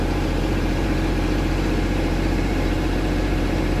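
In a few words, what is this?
rifle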